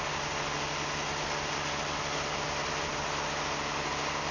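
A motorboat's engine running steadily at speed while towing a wakeboarder, a constant low drone with the rush of the churning wake over it.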